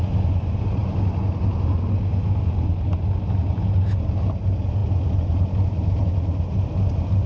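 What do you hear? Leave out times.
Small sport-bike engine running steadily while riding, with even road and wind noise.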